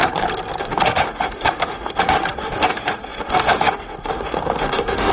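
Bullitt cargo bike rattling over a rough forest trail, its frame and cargo box giving many irregular knocks and clatters on the bumps.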